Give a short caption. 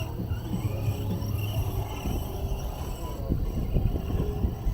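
Radio-controlled short course trucks racing on a dirt track, their motors a faint whine that rises and falls as they accelerate and brake, over a low steady hum.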